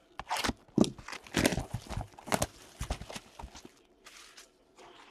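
A sealed cardboard trading-card hobby box in its plastic wrap being handled and slid on a table: a dense run of crinkles, scrapes and taps, easing to softer rustling about three and a half seconds in.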